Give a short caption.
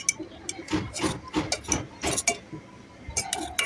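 Metal spoon clinking and knocking against a steel pot as syrup-soaked gulab jamun are scooped.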